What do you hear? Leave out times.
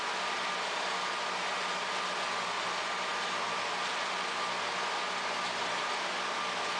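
Spray foam rig machinery running steadily under load: the dual hydraulic proportioner pumping while foam is sprayed.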